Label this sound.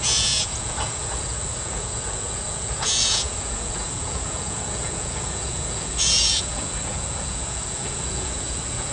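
steam locomotive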